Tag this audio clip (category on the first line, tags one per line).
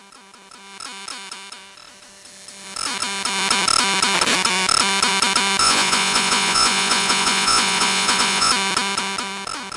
Sound effects > Objects / House appliances
field-recording
circuits
coil
ipad
pick-up
electric
magnetic
electromagnetic
field
noise
pickup
tablet
electrical